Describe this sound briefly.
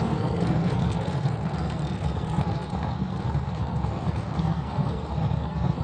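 Motorised LEGO train running on plastic LEGO track.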